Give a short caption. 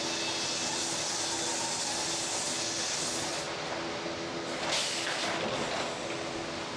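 Sawmill band headrig and log carriage at work.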